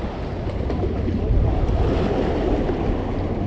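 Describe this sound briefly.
Sea waves surging and splashing against the rocks of a jetty, a steady rush of churning water.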